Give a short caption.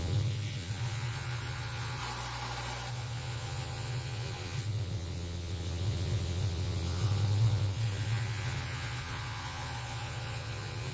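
Wilmont LB1000 2x72 belt grinder running with a steady motor hum while a steel knife blade is ground against the abrasive belt, throwing sparks.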